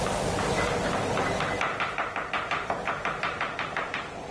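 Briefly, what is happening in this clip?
A cleaver chopping spring onions on a wooden chopping block.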